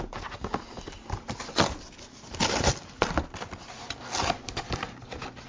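A frozen pizza's cardboard box being torn open along its perforated tear strip by hand, a run of crackling tears and cardboard rustle with louder rips about one and a half, two and a half and four seconds in.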